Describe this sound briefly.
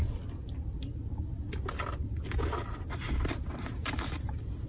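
Congo African grey parrot giving one short whistle.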